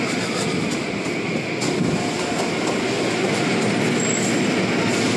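Automatic car wash machinery running steadily with a continuous mechanical noise, and a single short knock about two seconds in.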